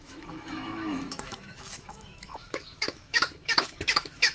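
A goat bleats once near the start, a single falling call. From about halfway a knife scrapes the skin off green hog plums (amra) in quick, sharp rasping strokes, roughly four a second, louder than the bleat.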